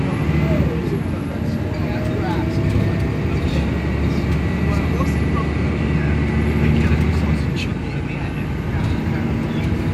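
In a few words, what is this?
bus engine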